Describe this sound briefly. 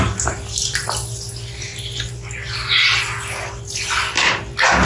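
Water splashing in irregular short bursts as a baby monkey is washed by hand.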